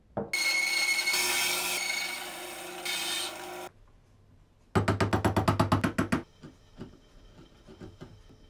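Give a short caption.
Woodworking sounds in sequence.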